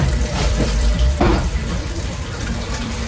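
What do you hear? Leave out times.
Water running from a kitchen tap.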